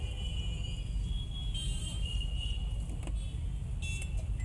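Steady low rumble of a street cooking stall, from the gas burner under the omelette pan and road traffic, with faint high-pitched tones about two seconds in and near the end.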